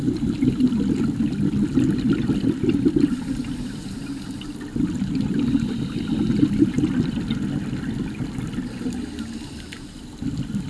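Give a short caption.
A scuba diver's exhaled bubbles from a regulator, bubbling and gurgling near the underwater camera.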